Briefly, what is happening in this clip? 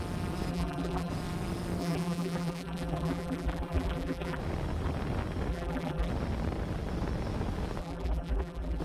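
DJI Phantom 2 quadcopter's motors and propellers whirring, heard through the onboard GoPro, with wind buffeting the microphone.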